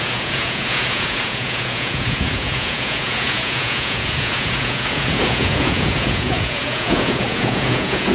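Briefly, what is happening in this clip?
Heavy rain pouring steadily in a thunderstorm.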